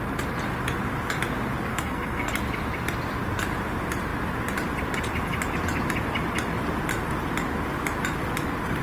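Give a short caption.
Steady low background rumble with many faint, irregular light ticks and clicks.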